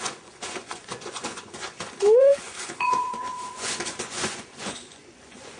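Border Collie puppy chewing and playing with a toy in a wire pen: a run of small clicks, rattles and scratches. About two seconds in comes a short rising squeak, the loudest sound, and a second later a brief steady tone.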